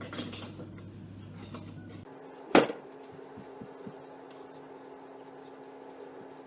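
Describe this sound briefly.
Small metal kitchen utensil clinking.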